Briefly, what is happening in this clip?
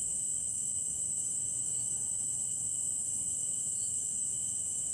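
Night insect chorus of crickets.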